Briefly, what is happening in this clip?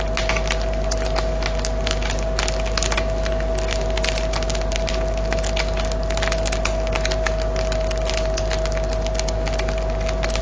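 Crust of a freshly baked loaf of bread crackling as it cools, the 'singing' of bread.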